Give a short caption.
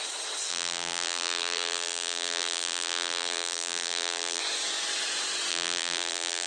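Pressure washer running with a steady motor hum while an MJJC Foam Cannon Pro V2 on a trigger gun sprays snow foam with a loud, steady hiss.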